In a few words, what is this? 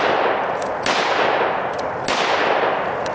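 pistol gunshots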